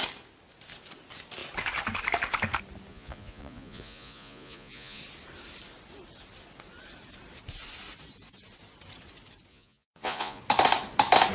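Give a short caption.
Close-up handling sounds of skincare products: scraping, peeling and crinkling of a gold face mask and its packaging, with scattered clicks.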